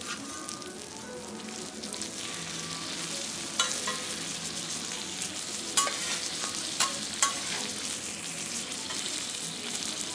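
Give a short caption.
Food sizzling steadily on a teppanyaki iron griddle, with scattered sharp clicks of metal spatulas against the hot plate.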